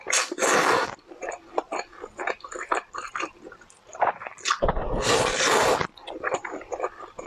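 Noodles being slurped and chewed close to a clip-on microphone: two long slurping pulls, about a second in and again past the middle, with wet chewing and mouth clicks between them.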